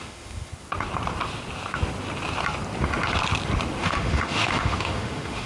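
Irregular light clicks and rustling, starting about a second in: something being handled close to the microphone.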